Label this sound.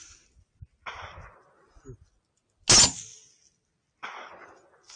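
rifle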